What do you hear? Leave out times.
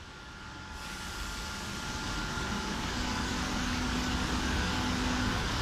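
Madrid Metro Serie 2000 electric train running through an underground station: the rumble of wheels on rail builds as it comes out of the tunnel, over a steady motor hum.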